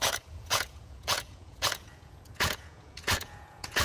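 Beretta ARX 160 airsoft electric gun (AEG), fitted with aftermarket internals and an upgraded motor, firing single shots. There are seven sharp shots, about one every half second.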